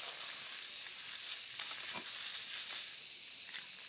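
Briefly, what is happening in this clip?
A steady high hiss throughout.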